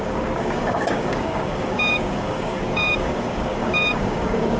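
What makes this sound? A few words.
timer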